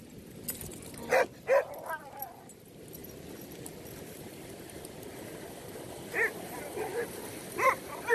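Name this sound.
dog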